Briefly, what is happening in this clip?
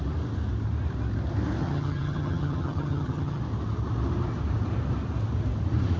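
Dirt track race cars running laps on the oval: a steady engine noise.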